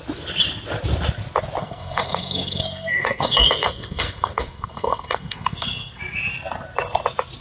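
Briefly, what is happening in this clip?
Scattered small clicks and taps, with a few brief high chirps from birds or insects in the riverside vegetation.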